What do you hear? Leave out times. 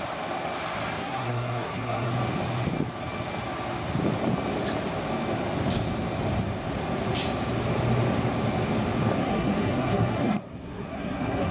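Freightliner M2 water truck running with its spray heads on, water hitting the gravel in a steady hiss over the engine sound.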